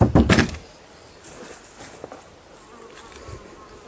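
Potatoes set down on a wooden table: a quick cluster of knocks in the first second, followed by faint buzzing.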